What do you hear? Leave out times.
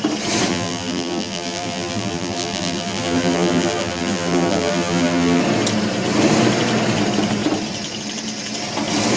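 Two-stroke chainsaw felling a tall conifer.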